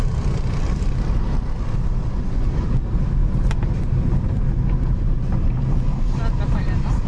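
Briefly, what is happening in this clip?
Steady low rumble of a Ford Focus 2.0 on the move, heard from inside the cabin: road and engine noise.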